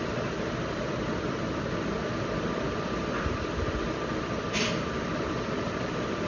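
Aquarium filter running with a steady low hum and hiss. A brief, sharp hiss comes about four and a half seconds in.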